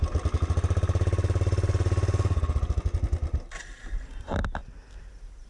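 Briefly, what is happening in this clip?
Royal Enfield Bullet 350's single-cylinder engine running with a slow, even thump.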